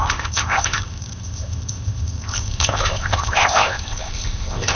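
Hooked tilapia splashing and thrashing at the surface of a pond while it is played on a pole rod, in irregular small splashes that bunch up about halfway through and again near the end.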